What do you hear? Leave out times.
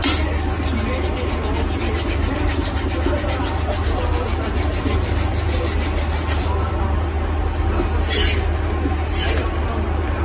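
Edo-style usuba kitchen knife being worked by hand on a wet whetstone, likely while the small edge bevel is put on: soft rubbing strokes and a few sharp clicks of steel on stone.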